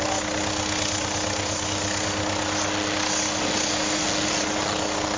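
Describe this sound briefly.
MQ-8B Fire Scout unmanned helicopter running on deck before lift-off, its turboshaft engine and rotor turning at a steady speed. A constant hum sits under a broad rushing hiss, unchanging throughout.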